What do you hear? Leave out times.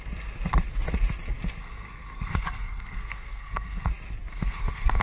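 Mountain bike riding fast down dirt singletrack. A steady low rumble of wind and tyre noise runs through it, with irregular sharp clunks and rattles from the bike as it hits bumps and roots.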